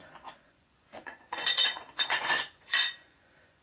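Metal weight plates being handled, clinking and knocking against each other several times, with one sharp, loud clank near the end.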